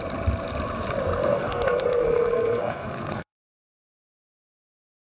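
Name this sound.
scuba bubbles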